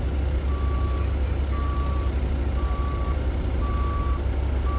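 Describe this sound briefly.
Heavy diesel paving machinery running, a deep steady engine drone.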